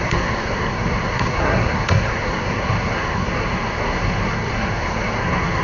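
Three sharp computer keyboard keystrokes spread over the first two seconds, the last the loudest, over a steady low room hiss.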